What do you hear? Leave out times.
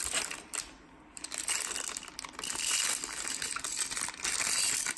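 Cardboard Happy Meal box being handled and opened.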